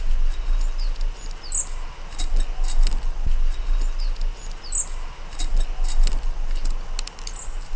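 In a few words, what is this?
wind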